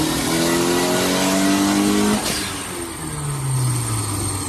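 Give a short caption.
Nissan RB20E inline-six making a full-throttle pull on a chassis dyno.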